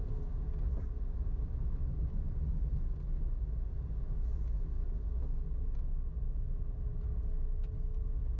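Steady low rumble of a car's engine and tyres heard from inside the cabin as the car moves slowly.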